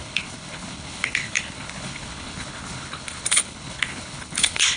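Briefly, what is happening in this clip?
Scissors snipping small slivers off the edges of thin pre-cut plastic servo covers: a dozen or so short, sharp snips at uneven intervals.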